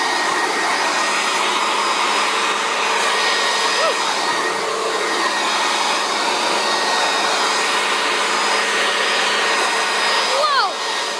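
Handheld leaf blower running steadily and loud: a constant rush of air with a steady motor whine.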